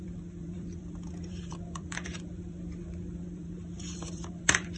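Oracle cards handled and slid past one another: faint papery brushing twice, then a sharp click near the end, over a low steady hum.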